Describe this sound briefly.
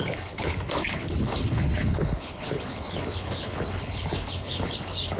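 Footsteps and handling noises.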